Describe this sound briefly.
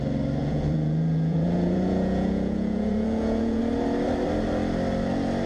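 A race car's engine, heard from inside the car, pulls hard at near-full throttle.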